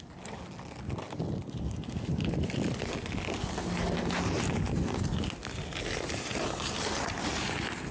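Hyper Wave mountain bike being ridden over pavement, heard from close to its frame: a steady rolling rush with scattered clicks and rattles, getting louder about one and a half seconds in.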